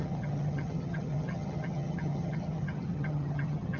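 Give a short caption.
Semi truck's diesel engine running steadily under way, heard inside the cab as a low drone.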